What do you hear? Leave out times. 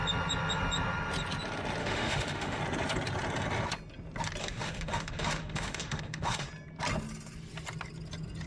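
Twin inboard boat engines running at idle just after being started.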